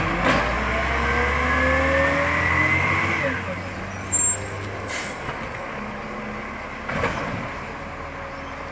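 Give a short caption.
Side-loader garbage truck's diesel engine pulling away.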